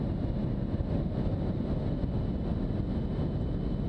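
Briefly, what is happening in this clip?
Ford GT's supercharged 5.4-litre V8 at full throttle on a standing-mile top-speed run.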